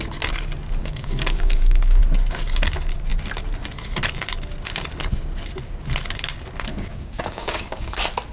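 Plastic photocard binder sleeves crinkling and rustling in irregular short strokes as cards are handled and slipped into the pockets.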